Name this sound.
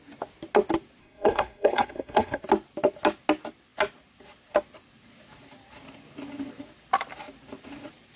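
chopping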